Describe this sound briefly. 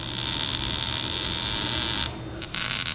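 Welding eighth-inch steel gusset plates onto a car's frame rail.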